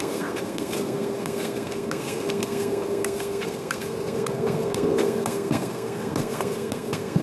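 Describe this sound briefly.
A football being juggled.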